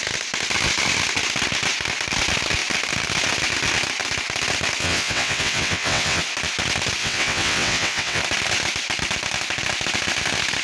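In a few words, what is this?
firecrackers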